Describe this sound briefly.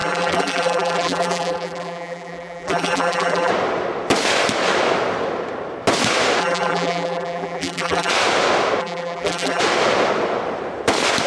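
Aerial consumer fireworks firing in quick succession.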